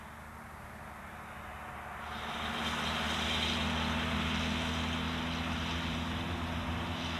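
A van's engine running as it drives along a road, a steady low hum that grows louder about two seconds in and then holds.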